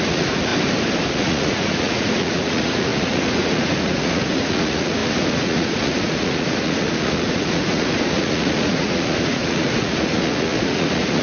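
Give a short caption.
Water pouring over a stone weir and rushing away downstream.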